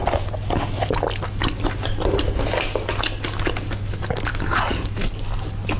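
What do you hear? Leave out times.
Close-miked eating: chewing and crunchy bites of pizza crust and noodles, with many small wet mouth clicks. A steady low electrical hum runs underneath.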